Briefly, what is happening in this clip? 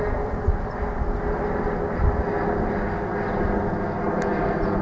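A steady engine drone with a few held tones, continuous throughout.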